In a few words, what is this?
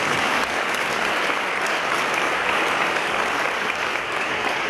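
audience applause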